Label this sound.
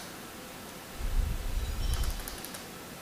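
computer mouse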